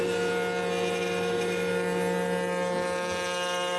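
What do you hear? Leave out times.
Table-mounted router running with a bearing-guided template cutter taking a full-depth cut in a solid guitar body. It gives a steady whine, with a higher ringing that comes and goes several times as the load changes. The pitch of the cut tells the operator how much wood is being removed.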